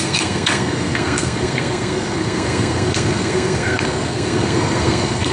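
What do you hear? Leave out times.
Small metal motorcycle parts clicking and clinking as they are handled and fitted around a foot-peg bracket and brake pedal.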